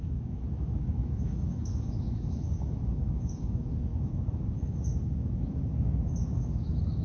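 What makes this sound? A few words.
bird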